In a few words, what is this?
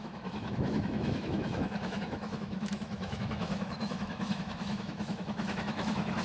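steam locomotive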